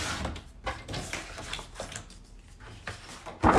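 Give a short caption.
Sheets of cardstock and a plastic template being handled and slid across a desk: a run of irregular paper rubbing and scraping.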